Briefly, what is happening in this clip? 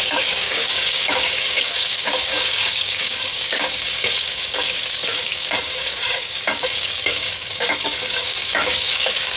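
Chopped red onion and garlic sizzling in oil in a stainless steel pot, with a metal spatula scraping and tapping against the pot as it stirs.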